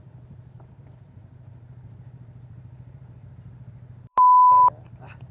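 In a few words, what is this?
bleep tone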